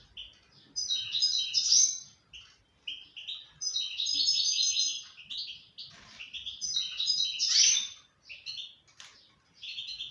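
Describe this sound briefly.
Moroccan goldfinch (European goldfinch) singing.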